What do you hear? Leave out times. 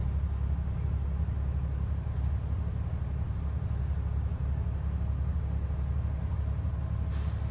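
Scania N94UD double-decker bus heard from inside the saloon, its engine and drivetrain droning steadily while under way.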